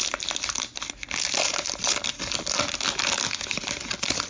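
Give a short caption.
A Topps Gypsy Queen baseball card pack wrapper crinkling and tearing as it is peeled open by hand.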